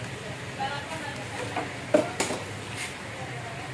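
Indistinct voices over a steady low workshop hum, with one short sharp knock about two seconds in.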